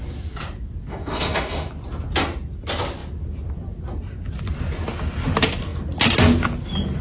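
Pencil scratching across drafting paper in short ruled strokes. Near the end comes a sharp clack, as a plastic drafting triangle is set down against the straightedge.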